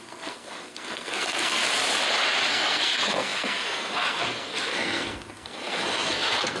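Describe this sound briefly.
White corrugated-plastic bee nuc boxes scraping as they are slid across a ridged plastic pickup bed liner, in two long drags.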